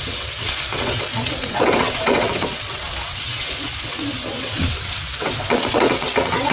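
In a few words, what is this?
frying garlic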